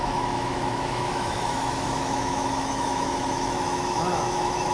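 Hankook HanTurn 95M CNC lathe running with a steady whir and a constant high hum.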